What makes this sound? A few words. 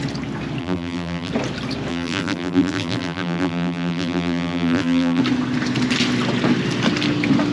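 boat hull waves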